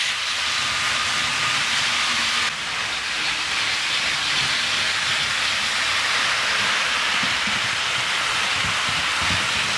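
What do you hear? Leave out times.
HO-scale model trains running on sectional track: a steady rushing hiss of small metal wheels on the rails and the electric motors, with a faint thin whine that comes and goes.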